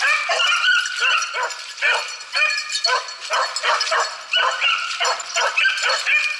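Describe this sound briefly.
Beagles baying and yelping while running a rabbit, with quick, repeated calls through most of the stretch.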